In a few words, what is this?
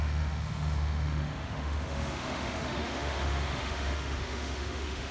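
hail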